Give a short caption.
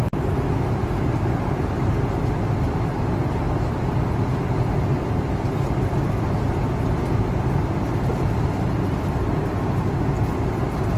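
Airbus A330-200 cabin noise in flight, a steady rush of air and engine sound.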